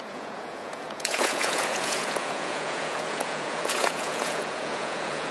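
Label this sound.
water splashing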